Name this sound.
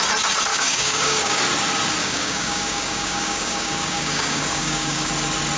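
car engine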